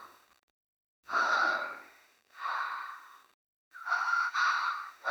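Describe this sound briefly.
A woman breathing heavily and sighing, faint.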